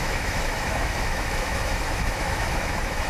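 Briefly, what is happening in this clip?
Kawasaki ZX-10R inline-four sportbike riding at a steady pace: engine running under a steady rush of wind noise, with no revving or gear changes.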